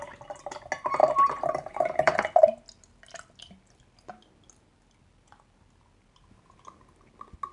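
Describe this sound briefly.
Basil seed drink poured from glass bottles into two glasses, one of them full of ice, in two pours.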